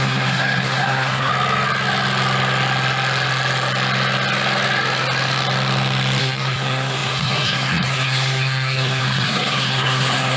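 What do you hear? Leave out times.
Diesel farm tractor engine running hard under full load as it drags a weight-transfer sled, its pitch held steady throughout.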